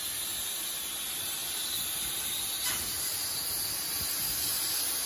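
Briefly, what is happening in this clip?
CNC laser cutter cutting 15 mm steel plate: a steady hissing rush from the cutting head, with a faint low hum and an occasional light click.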